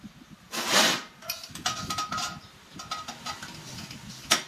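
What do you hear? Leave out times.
Steel angle-iron parts clanking, knocking and scraping against each other and against a steel workbench as the frame and its bolted pivot bracket are handled and fitted together.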